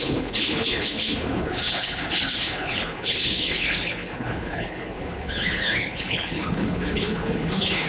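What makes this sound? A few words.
pigeon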